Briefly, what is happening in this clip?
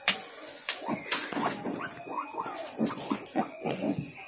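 Piglets calling in quick runs of short, repeated cries, with a few sharp knocks in between.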